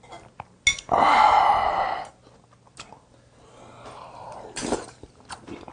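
A metal spoon clinks sharply against a small soup bowl about a second in, followed at once by a loud slurp of clear fish broth lasting about a second. A softer slurp comes around four seconds in, with a few light spoon-on-bowl clinks.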